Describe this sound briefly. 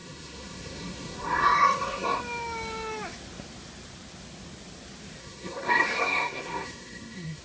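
Two ginger cats yowling at each other in a territorial standoff.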